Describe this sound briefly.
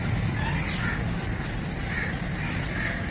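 Birds calling.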